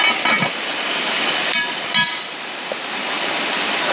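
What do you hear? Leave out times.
Metal cookware clinking: a quick run of sharp, ringing metal knocks.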